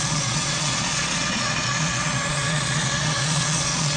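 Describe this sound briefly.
Small LEGO Power Functions electric motor running steadily, whirring through its gears as it drives the robot's wheels around on a hardwood floor.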